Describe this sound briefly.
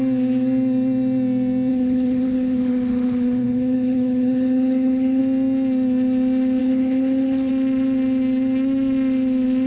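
TBS Discovery Pro quadcopter's motors and propellers whining at a steady pitch, heard close up from the camera on the airframe.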